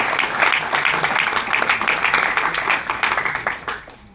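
Small audience applauding, individual claps distinct, dying away about four seconds in.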